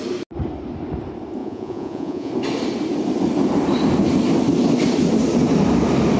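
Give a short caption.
Berlin class H U-Bahn train pulling out of the station, its electric drive whining in several rising tones as it speeds up, growing louder as it goes by. After a sudden cut, another U-Bahn train rolls past close by with a loud rumble of wheels on rails and scattered clicks.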